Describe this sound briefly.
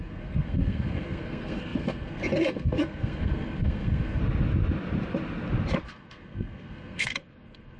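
Aluminium drink cans handled against a stainless steel Thermos can holder.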